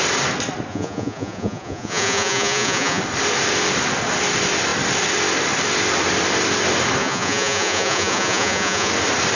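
Steady, loud mechanical whirring and rattling of workshop machinery, with a faint repeating hum in it. It turns muffled and uneven for about a second and a half soon after the start.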